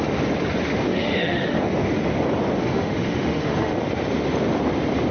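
Steady rush of wind over the microphone of a moving motorcycle, with the motorcycle running underneath.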